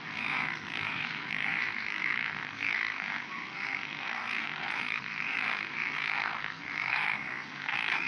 Title: 202006221842 Frogs in a Rice Paddy by a Road
Date: 202006221842
Recorder: Sound Devices MixPre-6 mk1
Microphone: Davinci Head mk2
Technique: Binaural Stereo
Location: Sakamoto, Shiga, Japan
GPS: 35.075152, 135.871114
Content: binaural, head, hrtf, frog, road, wind, rice, field, paddy, japan, old man, children, cars, traffic, ambiance, 2020, summer, sakakmoto, shiga, kansai
滋賀県, 日本 (Japan)